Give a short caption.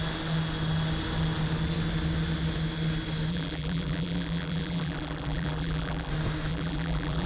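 Hexacopter's six electric motors and 11x5.5 propellers running loud and steady in flight, heard close up from the onboard camera. The pitch and level shift slightly as the throttle changes.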